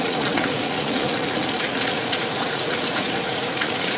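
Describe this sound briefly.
Heavy rain pouring steadily.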